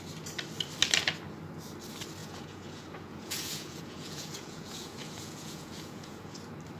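Sheets of paper rustling and crinkling as worksheets are handled and shuffled, in a few short bursts, over a faint steady hum.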